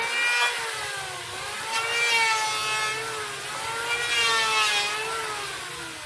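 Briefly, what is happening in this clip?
Handheld electric woodworking power tool run along a wooden door frame.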